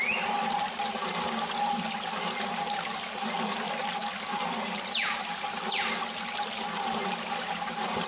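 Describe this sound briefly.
A thin stream of water from a small tube splashing steadily onto plastic toy vehicles and wet sand, over a steady hum, with a few short high squeaks.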